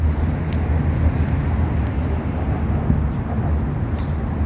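Steady low rumble of vehicle noise, with a few faint clicks over it.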